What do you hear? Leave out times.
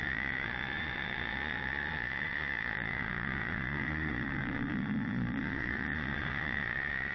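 Onboard sound of a micro sprint car's 600cc motorcycle engine running hard at high revs.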